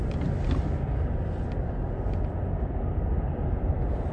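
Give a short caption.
Wind rumbling steadily on the microphone on open water.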